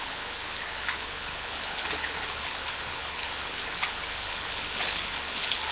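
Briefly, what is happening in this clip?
Onions frying in bacon grease in a stainless steel pot: a faint, steady sizzle with scattered small pops and crackles.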